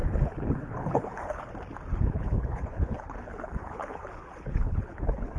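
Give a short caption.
Wind buffeting the microphone in uneven gusts, over the water sounds of a double-bladed kayak paddle dipping and pulling through the water.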